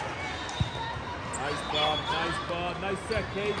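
Athletic shoes squeaking in short, sharp chirps on a sport-court floor as players move during a volleyball rally, with a single hit of the ball about a second in, over the steady chatter of a crowd in a large hall.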